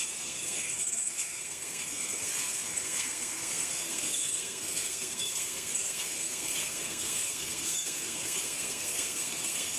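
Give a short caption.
Automatic napkin folding, printing and cutlery-wrapping machine running: a steady, rapid mechanical clatter with a thin, high whine on top.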